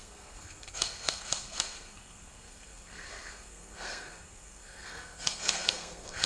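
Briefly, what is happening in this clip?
Airsoft rifles firing: sharp clicks in quick groups of three or four shots, heard several times.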